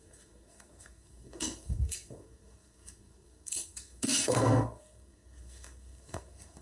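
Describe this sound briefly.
Stiff canvas and fabric being handled and folded: a few short rustles and soft knocks.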